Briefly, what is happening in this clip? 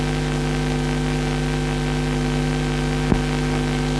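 Steady electrical mains hum with a faint hiss, left on the soundtrack after the film ends.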